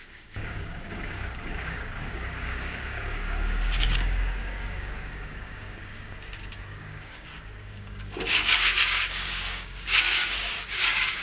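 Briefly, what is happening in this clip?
Molten tin being rubbed over the inside of a heated copper pot to tin it and bring it to a shine.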